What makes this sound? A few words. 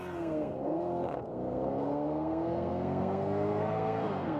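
car engine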